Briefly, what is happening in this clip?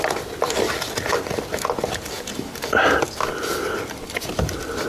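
Scattered sharp clicks and taps with some rustling: hands working plastic pipe fittings in a cramped gap.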